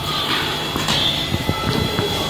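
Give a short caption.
An Alexandrine parakeet making several short, soft chirps.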